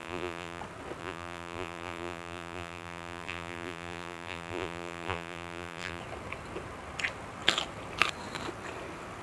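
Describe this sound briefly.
A person chewing a mouthful of food close to the microphone.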